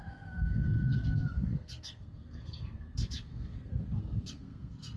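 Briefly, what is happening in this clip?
Sparrows chirping: short, high chirps repeated at irregular intervals.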